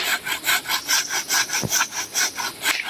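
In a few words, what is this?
hand saw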